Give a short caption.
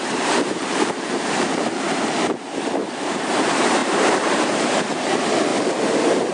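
Baltic Sea surf breaking and washing in foam over the sand, a steady rush of water with wind buffeting the microphone.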